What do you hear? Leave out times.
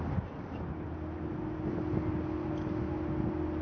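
Aeolus acoustic wind pavilion, its steel tubes humming in the wind.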